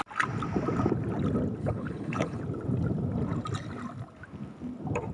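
Shallow seawater sloshing and gurgling as someone wades through it, with a sharp knock at the very start and a few light knocks after.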